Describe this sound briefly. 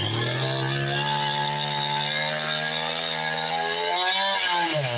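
Gas chainsaw running at full throttle.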